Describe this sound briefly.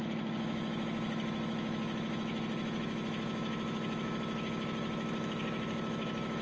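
Champion HRA25-12 25 hp air compressor running steadily: a continuous mechanical drone from the reciprocating pump with a thin steady whine above it.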